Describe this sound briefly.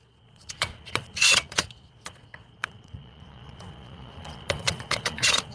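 Shotgun shells being pushed one at a time into the magazine tube of a Hatsan Bulltac semi-automatic shotgun: a string of sharp clicks and clacks, some single and some in quick clusters.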